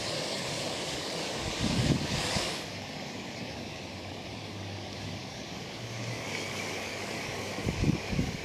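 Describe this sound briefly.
Surf washing against a rocky shore.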